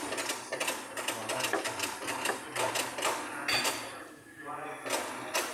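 Tyre-fitting work at a tyre changer machine: a run of irregular metallic clicks and rattles, with voices in the background.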